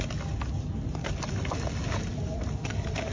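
Chunks of dry mud crumbling and breaking apart in hands in water, with many small sharp crackles and snaps.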